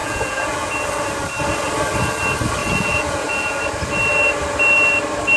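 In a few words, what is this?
reversing alarm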